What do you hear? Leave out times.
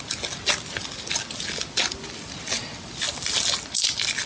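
Fluffy slime being pressed onto a table and pulled off to pick up spilled slime: faint scattered crackles and sticky clicks.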